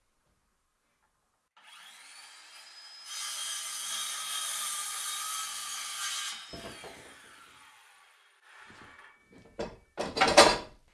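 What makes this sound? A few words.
power saw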